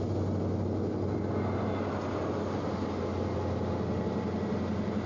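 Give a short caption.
High Speed Train's Mk3 coaches rolling past as the train pulls away, wheels clicking over the rail joints.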